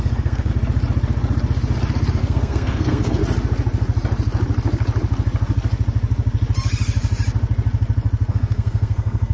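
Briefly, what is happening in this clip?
ATV engine running at a steady, even pitch as the quad rolls along.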